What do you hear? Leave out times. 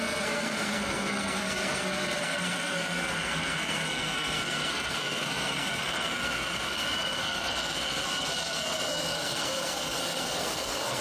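Subway train braking into the station.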